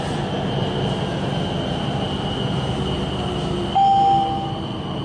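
BTS Skytrain car running on the elevated track: a steady rumble with a thin high whine. About three and a half seconds in, a single in-car chime sounds and fades within a second, the chime that comes before a station announcement.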